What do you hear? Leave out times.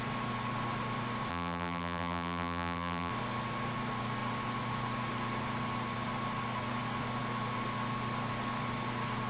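Lampworking glass torch burning with a steady hiss, under a constant low hum and a thin high whine.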